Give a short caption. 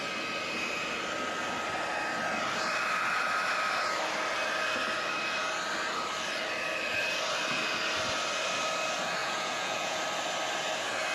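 Hand-held hair dryer running steadily: a rush of blown air with a steady whine from its fan motor.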